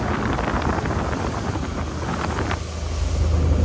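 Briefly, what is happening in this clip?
2008 Cruisers Yachts 330 Express cruiser's engines running steadily at cruising speed, a low drone under the rush of wind and water past the hull, with wind buffeting the microphone.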